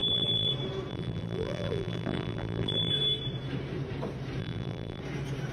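Electric narrow-aisle forklift running with a steady low hum, sounding two short high-pitched warning beeps, one right at the start and one about two and a half seconds in.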